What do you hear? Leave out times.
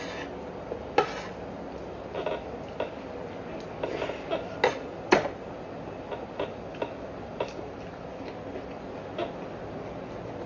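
Metal spoon clinking and scraping against a ceramic plate while eating, a scattering of short sharp clicks at irregular intervals.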